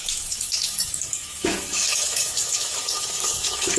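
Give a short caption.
Potato pieces sizzling and crackling in hot mustard oil in an aluminium pot.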